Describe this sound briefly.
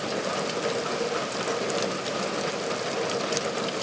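Heavy rain falling steadily on a window and its wooden sill: an even wash of rain with many small drop ticks.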